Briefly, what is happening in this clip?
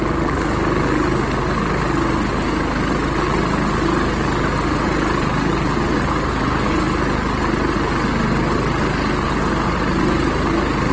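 Air ambulance helicopter running on the ground before take-off, its engines and rotor making a steady, even noise.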